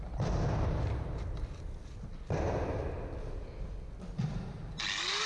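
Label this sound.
angle grinder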